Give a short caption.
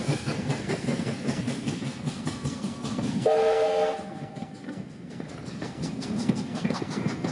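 Steam locomotive working a train, its exhaust chuffs coming in a steady rhythm that quickens and grows louder as it approaches.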